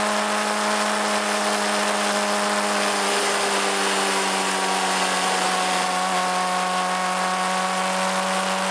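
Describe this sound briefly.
Suzuki GSX-R600 inline-four engine running at a steady cruising speed, with wind noise over the microphone.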